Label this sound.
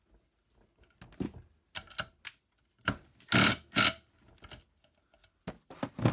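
impact driver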